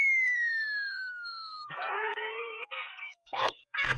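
A long falling whistle tone, sliding steadily down from high to low over about three and a half seconds. About two seconds in, a harsh, noisy cry joins it for about a second.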